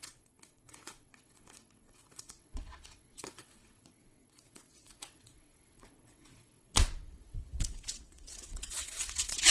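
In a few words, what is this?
card pack wrapper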